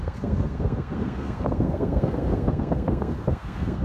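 Wind buffeting the recording phone's microphone: a loud, uneven low noise with no words over it.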